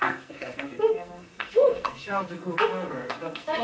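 Ping pong ball clicking off paddles and bouncing on classroom desk tops during a rally, a few sharp clicks about a second apart, under murmuring voices.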